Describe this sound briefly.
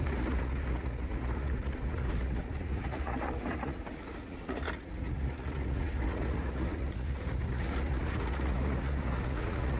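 Wind buffeting the camera microphone of a mountain bike descending at about 32–34 km/h, over the crunch and crackle of tyres rolling on a loose, dry dirt-and-stone trail, with small rattles and clicks from the bike.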